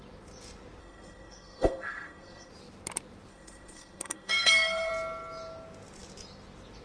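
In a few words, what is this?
crow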